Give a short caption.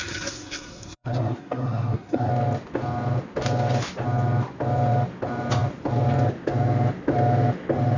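Top-load washing machine agitating a load of clothes in soapy water.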